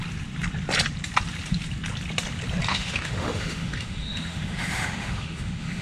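Water sloshing and trickling, with scattered small splashes and clicks over a steady low rumble.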